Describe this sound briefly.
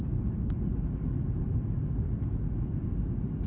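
Airliner cabin noise heard from a window seat on approach to landing: a steady low rumble, with a couple of faint ticks.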